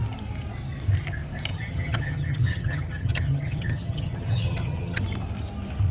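Several people chewing and biting into crispy roasted chicken wings: scattered sharp crunches and clicks of crisp skin and bone breaking between the teeth.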